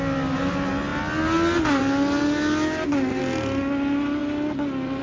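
Drag-racing motorcycle accelerating hard down the strip, its engine note climbing and dropping at upshifts about two and three seconds in and again near the end.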